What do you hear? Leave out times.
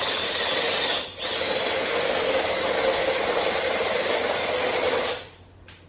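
Home-built RC tank running on its two 12 V 555 reduction gear motors, its motorcycle-chain tracks whirring and clattering under the weight of a rider.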